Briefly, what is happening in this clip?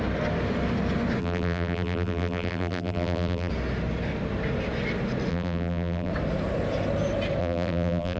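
Caterpillar D6R LGP bulldozer pushing earth with its blade, its diesel engine running steadily under load over the clanking of its steel tracks.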